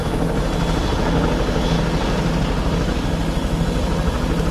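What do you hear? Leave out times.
An engine running steadily with a low hum and a fast, even beat.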